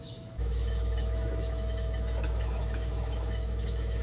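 Steady low mechanical hum with a faint higher tone, starting abruptly about half a second in.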